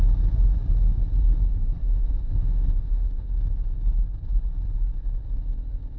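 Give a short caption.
Wind rushing over the microphone while a Honda CRF250L is ridden at road speed, with the bike's single-cylinder engine running underneath and its pitch shifting as the rider speeds up and slows for the bends.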